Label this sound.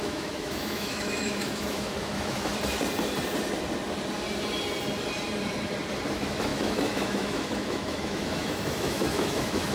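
freight train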